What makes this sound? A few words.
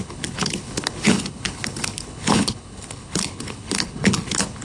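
slime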